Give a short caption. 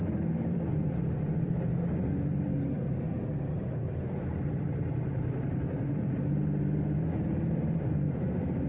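Mercedes-Benz Citaro city bus heard from inside while under way: a steady engine and drivetrain drone whose pitch rises and falls as the bus speeds up and slows.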